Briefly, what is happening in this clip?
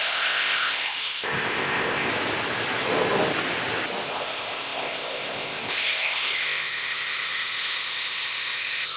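Electric jigsaw (Black & Decker) cutting pine 1x2 boards: a steady motor whine that spins up with a rising pitch, alternating with rougher stretches of blade-cutting noise. The sound breaks off and starts again abruptly several times.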